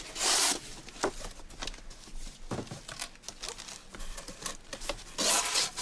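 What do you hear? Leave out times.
Corrugated cardboard produce boxes being folded and assembled by hand: flaps creasing, scraping and knocking, with sharp slaps and rustles.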